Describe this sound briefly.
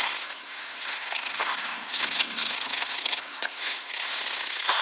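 Steel wool scrubbing over a dimple-hammered aluminium sheet, a scratchy rasping hiss, rubbing black spray paint off the raised dimples so the black stays only in the hollows.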